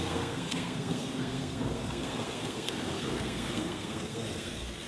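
A huge bundle of sparklers, about 5000 lit at once, burning with a steady loud hissing roar, a few sharp crackles through it and one loud pop near the end.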